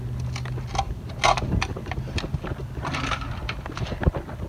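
Broken pieces of a smashed satellite receiver, its circuit board and metal chassis, crunching and scraping underfoot on a concrete floor: scattered small clicks and crackles, with two short scraping rustles about one and a half and three seconds in. A low steady hum runs under the first three seconds.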